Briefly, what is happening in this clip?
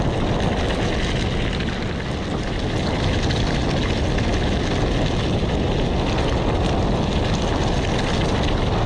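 Mountain-bike tyres rumbling over loose gravel on a fast descent, with wind rushing over the microphone, a steady loud noise with no breaks.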